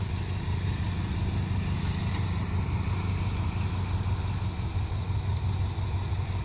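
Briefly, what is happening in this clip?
Diesel locomotive engine running steadily with an even low drone.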